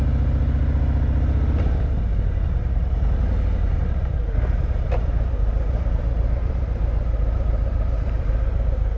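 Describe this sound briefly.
2017 Harley-Davidson Road Glide Special's Milwaukee-Eight 107 V-twin running at low speed in stop-and-go traffic, a steady loud rumble.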